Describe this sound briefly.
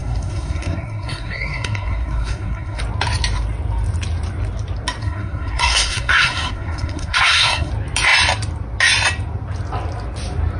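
Stainless-steel pot and utensils clinking and scraping against a ceramic serving bowl as the noodles are tipped out and plated.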